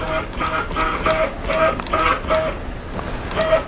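Stepper motor driving the coil winder's X-axis lead screw, faintly whining in a series of short pitched pulses, about two a second with a pause near the end, as the carriage is jogged in small moves.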